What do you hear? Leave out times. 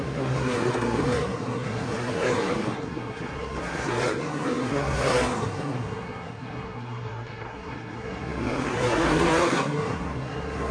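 Several V8 supermodified race cars running laps of the oval, their engines swelling loudly as cars pass close and fading between passes, with brief quieter spells.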